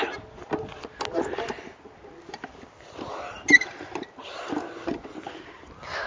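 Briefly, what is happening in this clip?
Footsteps crunching and scuffing through playground wood-chip mulch, irregular and uneven, with the knocks of a handheld phone being moved about.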